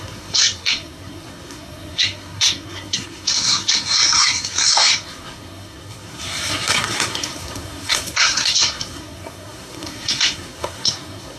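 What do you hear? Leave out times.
Short, irregular rustles and crinkles of paper being handled.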